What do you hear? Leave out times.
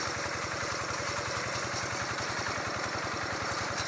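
Engine of a homemade grass-cutting machine built on a car differential, running steadily as the machine drives through tall grass, with a fast, even firing beat.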